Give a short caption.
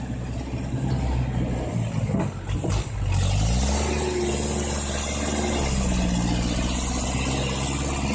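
Diesel engine of a six-wheel Isuzu dump truck running and revving, its pitch rising and falling again and again as the truck works and manoeuvres.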